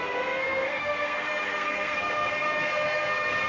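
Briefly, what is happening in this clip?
Siemens Taurus (ÖBB Class 1116) electric locomotive's traction inverter singing as it accelerates.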